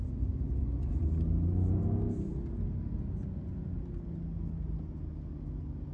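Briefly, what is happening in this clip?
BMW i8 accelerating, heard from inside the cabin.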